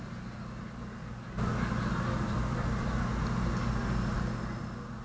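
Steady low electrical hum with background hiss, stepping up in loudness about one and a half seconds in.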